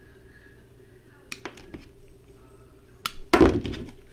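Craft materials being handled on a work table: a few light clicks, then a louder knock with a brief rustle about three and a half seconds in.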